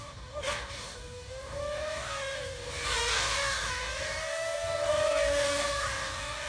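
FPV racing mini quadcopter's brushless motors and propellers buzzing in a high whine. The pitch rises and falls as the throttle changes, and the sound is loudest around five seconds in.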